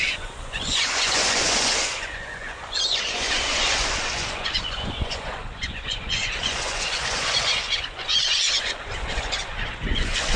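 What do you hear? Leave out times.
A flock of black-headed gulls calling harshly and continually, with small waves washing onto the shore in slow swells beneath.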